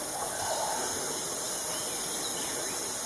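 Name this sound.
oropendola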